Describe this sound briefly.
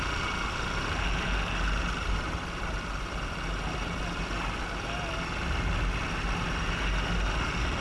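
Motorbike engine running steadily while riding, with a fluctuating low wind rumble on the microphone.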